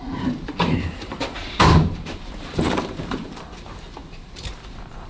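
A door bangs shut about one and a half seconds in, the loudest sound here, among a few lighter knocks and bumps.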